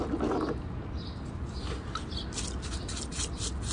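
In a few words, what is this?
brush scrubbing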